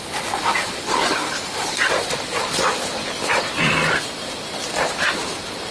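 A Great Dane and two other dogs play-fighting: scattered short scuffling and mouth noises in irregular bursts, the loudest a sharp one about a second in.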